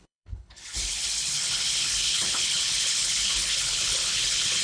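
Kitchen tap running steadily into a sink or pan, a constant rush of water that sets in about a second in.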